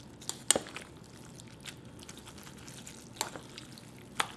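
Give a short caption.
Chopsticks mixing cold noodles and spicy sauce in a stainless steel bowl: quiet, wet squishing, with a few sharp clicks of the chopsticks against the bowl.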